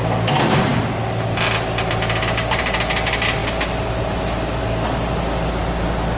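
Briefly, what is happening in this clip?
Maserati Quattroporte's 4.2 V8 idling steadily just after an oil change, with the oil warning light out and the engine sounding good.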